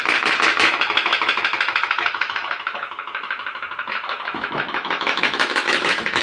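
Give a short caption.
Homemade pop-pop (putt-putt) boat's steam engine popping in a rapid, even putt-putt rhythm, driven hard by a burning firelighter block under its boiler.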